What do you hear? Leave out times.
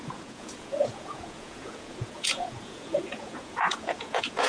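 Small screwdriver clicking and scraping on the screws in the plastic base of an aquarium air pump as they are driven back in, with light knocks from the casing being handled. Scattered sharp clicks at irregular times.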